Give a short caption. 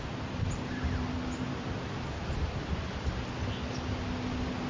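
Outdoor woodland ambience: a steady hiss of background noise.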